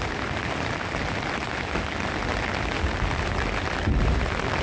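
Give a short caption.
Steady rain falling on pavement, an even hiss.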